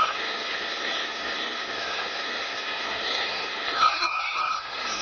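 Steady din of traffic stuck in a jam: heavy lorry engines running close by. A vehicle horn sounds once for just under a second near the end.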